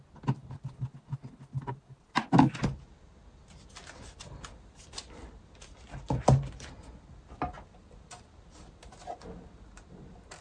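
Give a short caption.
Small screws being turned with a hand screwdriver into the frame of a LAUNCH X431 PRO3S+ scan tablet.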